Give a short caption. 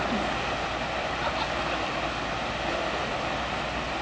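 Steady rush of water pouring from water-slide outlets and splashing into a pool.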